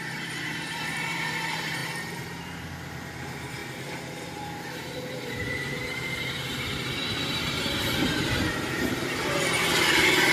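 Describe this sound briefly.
Kubota DC-105X combine harvester's diesel engine and machinery running steadily as it travels on its tracks.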